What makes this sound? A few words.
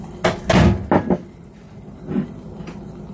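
fork in mug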